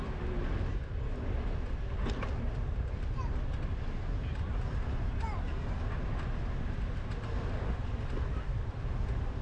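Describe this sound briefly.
Steady low rumble of wind and riding noise on a bicycle-mounted GoPro's microphone as it rolls along, with brief faint voices of people walking past.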